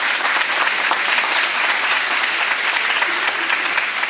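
A large crowd applauding: a dense, steady patter of many hands clapping.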